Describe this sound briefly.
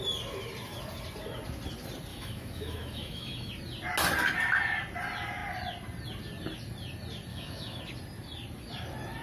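Birds chirping and calling throughout.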